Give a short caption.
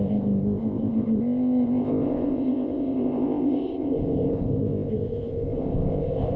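Honda S2000's high-revving inline-four through a Mugen exhaust, heard from inside the cabin under track driving.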